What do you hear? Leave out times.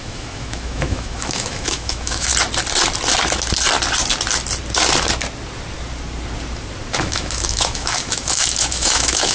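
Foil wrappers of Topps baseball card packs being torn open and crinkled by hand, in irregular bursts of crackling with short lulls between them.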